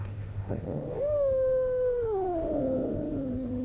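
A cat giving one long meow of about three seconds that starts about a second in, holds its pitch, then slides down toward the end.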